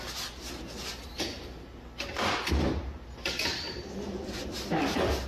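Metal parts and tools being picked up and set down on a workbench during a bearing swap: a few clunks and clinks, the loudest about two seconds in.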